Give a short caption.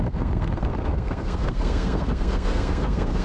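Wind rushing over a helmet-mounted microphone on a moving motorcycle, over the steady low drone of its engine and tyres.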